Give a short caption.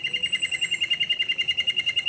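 Domestic canary singing a long, very fast rolling trill.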